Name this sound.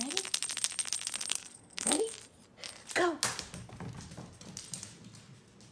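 cat toy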